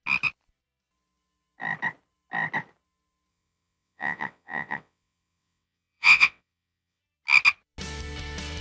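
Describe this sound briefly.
A frog croaking.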